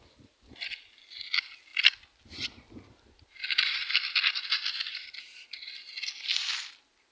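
Metal hoe blade scraping and dragging through loose, dry soil, pulling earth back over garlic cloves planted in a furrow. First a run of short scrapes with a few soft knocks as the blade bites the ground, then one longer continuous scrape from about four seconds in that stops shortly before the end.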